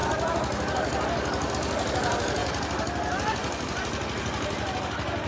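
Fast, unbroken drum rolls, several strokes a second, with many voices of a crowd shouting over them.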